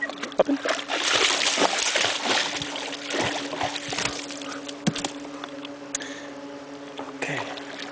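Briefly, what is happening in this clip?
Water splashing and dripping as a wet German shepherd climbs out of the river into a canoe, with knocks on the hull.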